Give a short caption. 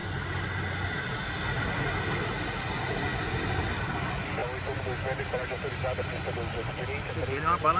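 Jet engines of a Boeing 767 freighter on final approach to land: a loud, steady racket with a faint whine, growing louder as the aircraft comes in low.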